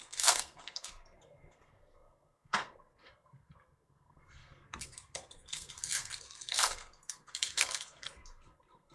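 A foil 2022 Topps Chrome Formula 1 card pack crinkling and tearing as it is ripped open by hand, in several short bursts of rustling.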